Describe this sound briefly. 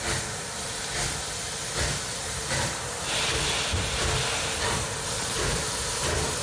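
Steam locomotive pulling away with a train: a steady hiss of steam.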